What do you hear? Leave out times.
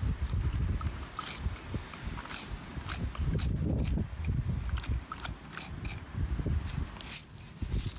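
Screwdriver blade digging and scraping in dry, gravelly soil to pry out weeds: a quick run of scratchy clicks and crunches, with a few low thuds.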